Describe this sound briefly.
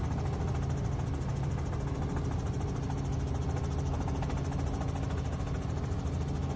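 Helicopter engine and rotor noise heard from inside the cabin: a loud, steady drone with a constant low hum that does not change.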